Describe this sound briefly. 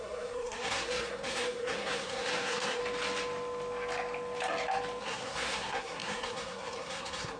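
Shoes and bags being handled on the floor: irregular rustling and clattering.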